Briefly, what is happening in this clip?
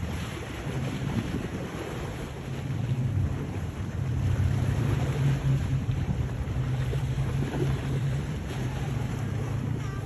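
Wind buffeting the microphone over choppy sea and waves.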